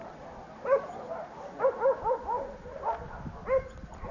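A dog yipping in short, high, arching barks, about seven in all, with a quick run of four around two seconds in.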